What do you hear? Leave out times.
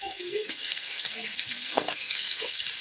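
Chopped onions sizzling in hot oil in an aluminium pan, with a metal spoon stirring them and knocking and scraping against the pan a few times.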